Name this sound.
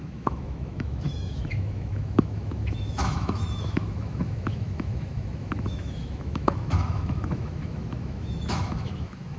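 tennis ball machine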